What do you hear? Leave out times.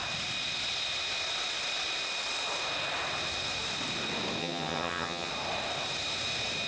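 CF-18 Hornet's twin jet engines on a takeoff run and climb-out: loud, steady jet noise with a constant high-pitched whine over it.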